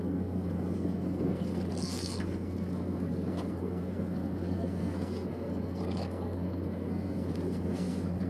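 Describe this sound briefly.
Steady low hum of a ship's diesel engine running close by, with a few brief faint scratches over it.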